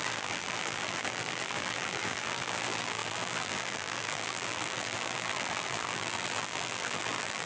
Mechelen, Belgique - Fountains
The Jef Denyn fountains. The stream is completely aleatory. At the beginning, a worried moorhen.
Mechelen, Belgium, 21 October 2018